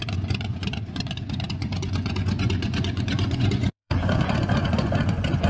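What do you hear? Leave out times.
Rat rod truck engines running as the trucks roll slowly past, heard in a run of short clips cut one after another.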